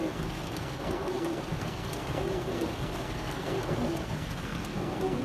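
Heavy rain beating on a moving car's windshield and roof, heard from inside the cabin as a steady hiss over a low road rumble. Short, low wavering tones recur about once a second over it.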